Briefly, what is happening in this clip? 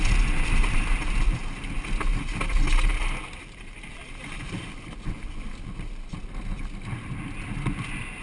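Giant Glory downhill mountain bike descending a dirt trail: wind buffeting the helmet-camera microphone over the rattle of the bike and its tyres on loose dirt.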